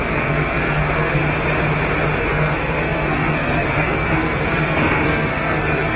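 Blanchard 72HD-120 rotary surface grinder running with its 120-inch rotary table turning: a steady machine rumble with a strong low hum.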